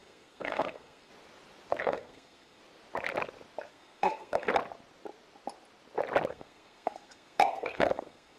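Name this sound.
drinking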